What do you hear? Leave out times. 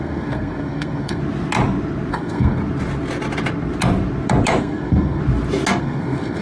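Coin-cell CMOS battery being pressed and snapped into its socket on a desktop PC motherboard.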